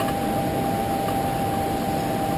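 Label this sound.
screwdriver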